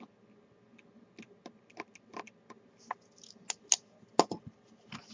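Irregular light clicks and taps at a desk, about fifteen over the few seconds, the loudest about four seconds in.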